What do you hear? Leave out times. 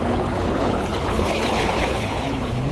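Waves washing against a rocky shore.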